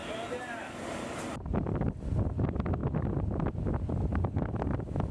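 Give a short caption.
Steady hum of ship's ventilation and machinery in a warship's bridge, with faint voices in the background.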